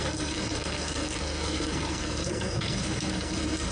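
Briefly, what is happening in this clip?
Kitchen tap running steadily into a stainless steel sink, the stream splashing over hands holding a squid, with a few small clicks and splashes.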